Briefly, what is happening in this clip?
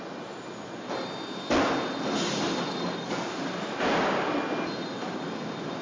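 Steady clattering din of a car body-shop assembly line, with robots and conveyors working on steel body shells.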